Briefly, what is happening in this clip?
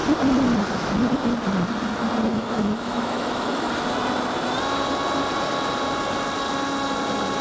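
Electric motor and propeller of an AXN foam FPV plane, heard through the onboard camera together with wind rushing over the airframe.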